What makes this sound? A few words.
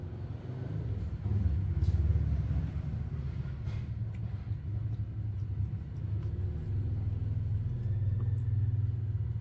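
rumble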